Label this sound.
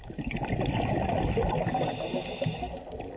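underwater bubbling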